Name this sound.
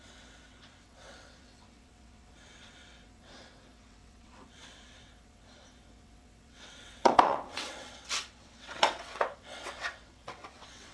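hacksaw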